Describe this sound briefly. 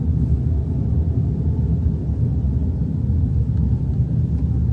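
Steady low rumble of a car driving, heard from inside the cabin.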